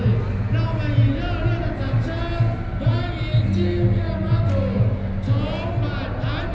Yanping S. Rd., Taipei City - Traditional Festivals
Traditional Festivals, Mazu (goddess), Binaural recordings, Zoom H6+ Soundman OKM II